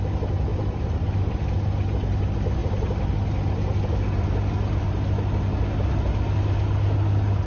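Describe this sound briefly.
Heavy truck's diesel engine droning steadily, heard inside the cab while driving.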